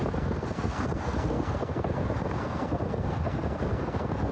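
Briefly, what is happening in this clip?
Loud wind and road noise from a moving car.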